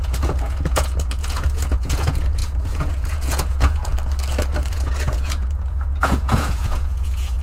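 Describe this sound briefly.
Plastic wrapping on a box of baseball trading cards being torn and crinkled as the box is opened and its packs handled.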